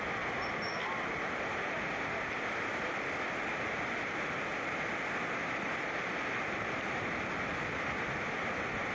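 Whitewater river rushing steadily below: an even, unbroken wash of noise.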